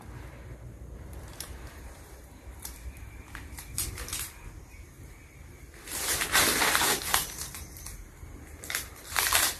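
Footsteps crunching over dry debris and rubble on a floor. After a quiet stretch there are a few steps from about five and a half seconds in, then more near the end.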